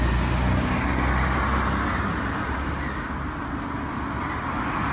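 Road traffic: a passing vehicle's tyre and engine noise swells and fades over a steady low rumble, then builds again near the end.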